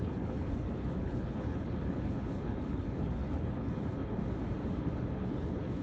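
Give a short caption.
Steady cabin noise of an Airbus A319-132 airliner descending on approach: a constant deep rumble of its IAE V2500 turbofan engines and the airflow over the fuselage, heard from a window seat beside the wing.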